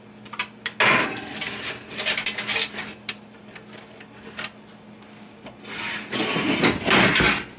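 Metal oven rack and foil-covered pan rattling and scraping as they slide into a wall oven, then the oven door being pushed shut with a louder clatter near the end.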